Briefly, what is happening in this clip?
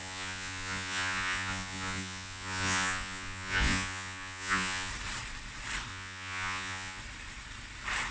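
A wooden spoon stirring cooked black-eyed beans into a thick curry base in a stainless steel pot: irregular scraping strokes over a faint sizzle, with a few sharp knocks of utensils against the pot.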